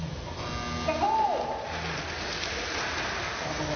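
Mini 4WD cars' small electric motors whirring as the cars race round a plastic track, a dense high-pitched buzz that sets in about two seconds in.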